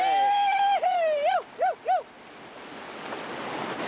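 A person's loud, high whoop, held for about a second and wavering downward, then two short 'hoo' calls, over the steady rush of whitewater rapids. The rapids' noise dips briefly after the calls before returning.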